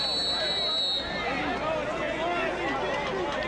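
A whistle, of the kind a referee blows, sounds once as a steady shrill note for about a second. The murmur of a stadium crowd runs under it.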